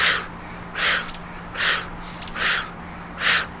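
A man breathing out hard through the mouth in time with push-ups: five short, forceful exhales, a little under a second apart.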